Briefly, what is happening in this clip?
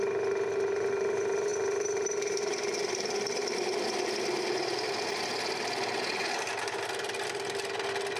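Bench drill press running with a steady motor hum as its twist bit drills into a square iron tube.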